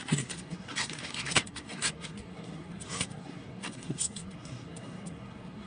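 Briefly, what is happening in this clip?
A clear plastic kit-parts bag crinkling as it is emptied, with small black plastic parts and bagged hardware clattering and clicking as they are handled. The clicks and rustles come scattered throughout.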